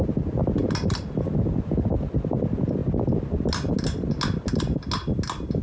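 Hunter Stratford ceiling fan with an AirMax motor running, a dense low rumble of motor and moving air. Over it, the light kit's pull-chain switch clicks sharply twice about a second in, then about eight more times between about four and five and a half seconds, switching the lights off.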